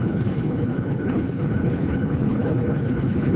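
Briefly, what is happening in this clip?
Steady cabin noise inside a Boeing 737-800 on approach: its CFM56 turbofan engines and the airflow make a loud, even rush, with a steady whine on top.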